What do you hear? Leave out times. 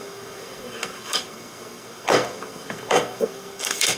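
Scattered clicking key presses on an IBM ThinkPad 600E laptop keyboard.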